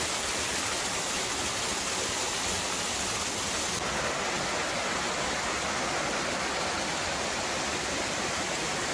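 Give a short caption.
Waterfall: loud, steady rushing of falling water.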